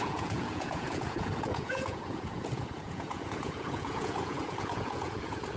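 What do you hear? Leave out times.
Miniature steam railway train running on narrow-gauge track, heard from an open carriage behind the locomotive: a steady wheel rumble with frequent clicks and clatter as the wheels pass over the rail joints.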